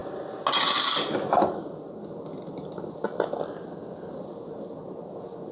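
A short metallic clatter about half a second in, then a lighter clink, as the Keurig K-Café's stainless steel milk frother jug is taken off its base and opened once frothing has finished. After that there is only a faint tick and room hiss while the frothed milk is poured.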